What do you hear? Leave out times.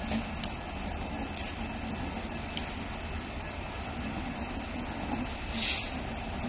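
Hamsafar Express LHB passenger coaches rolling past as the train arrives, a steady rumble of wheels on rail. Several brief sharp noises break through.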